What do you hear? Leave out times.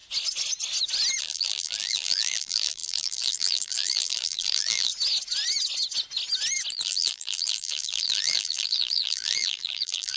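Bird-trapping lure call.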